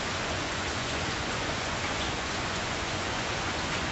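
Steady rain falling, heard as a faint, even hiss.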